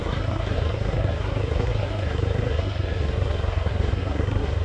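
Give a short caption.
Motorcycle being ridden, its engine running steadily under a steady rushing noise.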